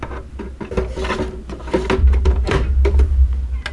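Plastic drive tray being slid into a Synology DS920+ drive bay and pushed home: a run of light plastic clicks and knocks, the sharpest about two and a half seconds in, over low handling thumps.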